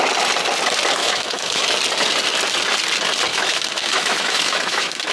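Hail pelting the car's roof and windshield, heard from inside the cabin: a dense, steady clatter of countless small ice strikes over a hiss.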